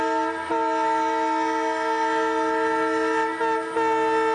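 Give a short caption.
Diesel passenger train rolling past, wheels clicking in an even rhythm.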